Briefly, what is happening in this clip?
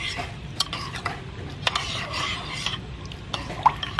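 Metal ladle stirring a thin, watery sauce in a ceramic pot: liquid swishing, with several sharp clinks of the ladle against the pot.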